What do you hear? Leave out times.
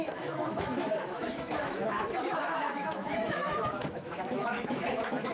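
Indistinct chatter of several teenage students talking over one another in a classroom, with no single voice standing out.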